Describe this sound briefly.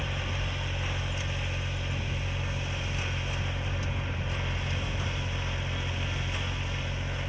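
Engine of a Sakpattana FourJet self-propelled boom sprayer running steadily as it drives through the crop, spraying.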